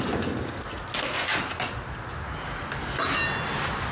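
Nissan Leaf single-speed reduction gearbox casing being slid off the EM57 electric motor by hand: metal scraping and several clunks of casing on casing, the loudest knock about three seconds in.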